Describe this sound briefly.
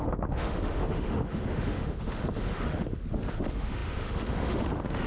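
Wind rushing over the microphone of a mountain bike descending a dirt trail at speed, with the tyres rolling over the ground and many short rattles and knocks from the bike over bumps.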